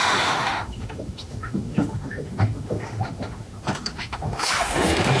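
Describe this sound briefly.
Water splashing and sloshing in irregular bursts, with scattered knocks, as someone works in the water around a swamped boat.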